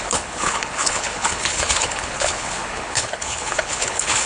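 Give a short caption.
Packing tape being cut and torn open on a cardboard parcel, with scattered sharp cracks and rustles of tape and cardboard flaps.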